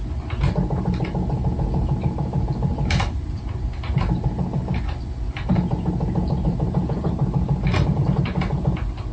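Model railroad turntable being jogged to realign it: a faint low motor hum that starts and stops several times, with scattered light clicks.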